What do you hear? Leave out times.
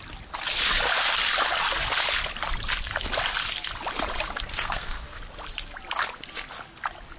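Shallow muddy water sloshing and splashing as a person wades and gropes through the mud by hand.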